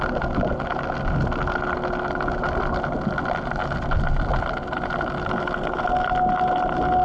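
Muffled underwater sound picked up through a GoPro's waterproof housing: a low, steady wash with scattered clicks and knocks and a steady hum, joined by a higher tone near the end.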